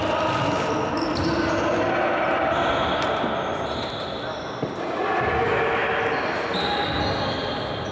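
Sports hall ambience during a futsal match: voices of players and spectators echoing in the hall, with short high squeaks of shoes on the court floor and a single sharp knock about four and a half seconds in.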